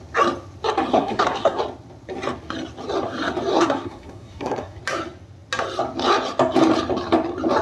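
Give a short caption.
A metal spoon stirring and scraping diced turnips in a steel frying pan, in quick repeated strokes. A few scattered strokes come first.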